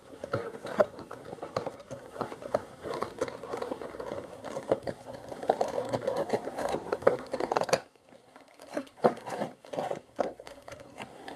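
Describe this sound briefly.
Clear plastic packaging crinkling and clicking as a vinyl figure is worked out of its cardboard window box and plastic insert.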